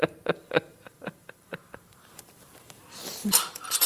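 A quick, even run of light clicks or taps, about four a second, fading out over the first two seconds, then a brief soft rustle near the end.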